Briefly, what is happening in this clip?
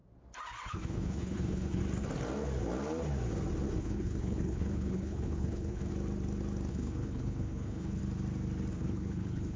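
Motorcycle engine idling with its exhaust piped into a flexible aluminium duct hose used as a makeshift external silencer.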